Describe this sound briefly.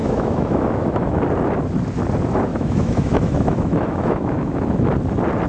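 Strong wind blowing across a camcorder's microphone: a loud, continuous rush of noise, heaviest in the low end, that swells and dips unevenly with the gusts.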